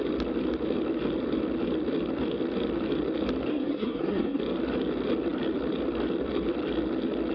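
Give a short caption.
Steady rush of wind over a camera mounted on a moving road bicycle, mixed with tyre noise on a wet road surface; an even, unbroken noise without pauses.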